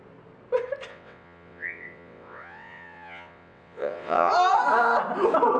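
Calico house cat crying: short calls about a second and two seconds in, a rising-and-falling meow around the middle, then a loud, drawn-out yowl over the last two seconds.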